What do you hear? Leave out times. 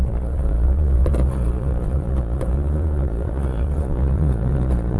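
Jeep's engine pulling at low speed up a rough, rocky dirt trail, heard from inside the cabin.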